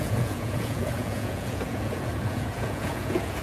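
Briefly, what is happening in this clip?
A small boat's outboard motor running steadily under way, a low, even hum, with wind and water noise over it.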